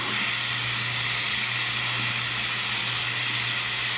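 Water tap running steadily into a sink, a continuous even hiss, with a steady low hum underneath.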